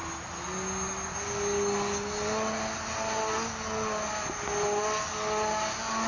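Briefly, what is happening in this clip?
Electric motor and propeller of a 24-inch foam delta-wing RC plane in flight.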